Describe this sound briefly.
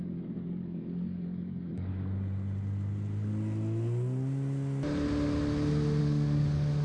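Yamaha WaveRunner personal watercraft engine running under way.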